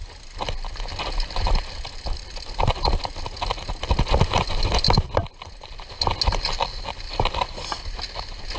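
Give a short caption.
Mountain bike rolling over a rough dirt trail: tyre and ground noise under a steady low rumble, with frequent irregular knocks and rattles from the bike.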